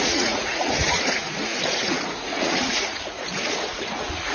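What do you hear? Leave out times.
Muddy floodwater splashing and lapping around a small boat moving through it, with wind noise on the microphone.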